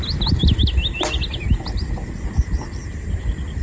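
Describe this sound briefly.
A songbird singing two quick runs of short, repeated chirping notes.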